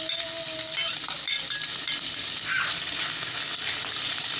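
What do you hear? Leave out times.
Fatty pork pieces with ginger and shallots frying in a nonstick wok, a faint sizzle that swells and fades, with the spatula scraping and clicking against the pan as they are stirred.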